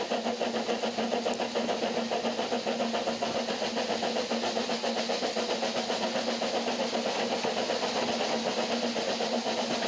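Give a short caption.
Steam locomotive exhaust beats from Ffestiniog Railway Double Fairlie no. 12 "David Lloyd George" hauling the train, heard from the carriage behind.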